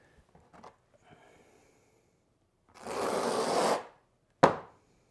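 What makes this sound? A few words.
scraping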